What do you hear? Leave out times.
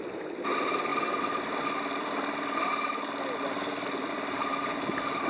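Wind on the microphone and water washing along a sailboat's hull.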